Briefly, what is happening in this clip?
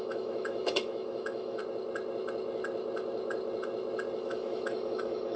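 RC model truck's sound module playing a diesel engine idle through its small speaker.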